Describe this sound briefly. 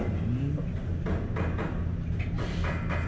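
A steady low mechanical rumble, with scattered light clicks and knocks of chopsticks against bowls and tableware.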